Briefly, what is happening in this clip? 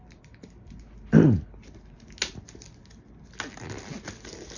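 Plastic shrink wrap being torn and peeled off a large hardcover book.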